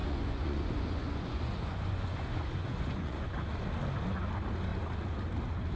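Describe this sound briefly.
Fishing boat's outboard motor running steadily, with wind and water noise rushing past.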